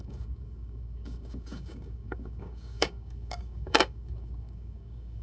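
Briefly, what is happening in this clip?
Knife cutting through a lemon: small wet crackles and ticks as the blade works through rind and flesh.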